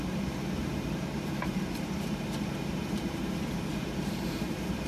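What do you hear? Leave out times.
Steady low cabin rumble of a Boeing 737-900 taxiing after landing, its CFM56 engines at idle.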